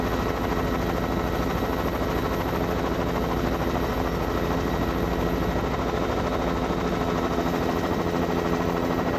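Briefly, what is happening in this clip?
Helicopter in flight heard from inside the cabin: a steady drone of engine and rotor with a fast, even beat from the rotor blades and a few steady whining tones above it.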